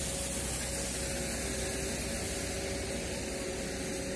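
Busy city street ambience: steady traffic noise mixed with a walking crowd, with a low rumble that eases about halfway through.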